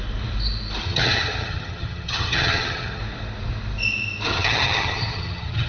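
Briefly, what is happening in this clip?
Squash rally.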